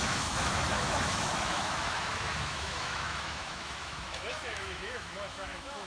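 Voices of people working outdoors, talking and calling out at a distance, heard over a steady rushing outdoor noise with a low rumble that slowly fades. The voices become clearer after about four seconds.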